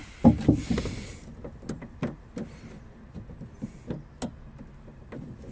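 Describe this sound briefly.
Jaguar X-Type door latch, handle and linkage rods worked by hand with the door card off, giving repeated irregular clicks and clacks as the latch is tried for release.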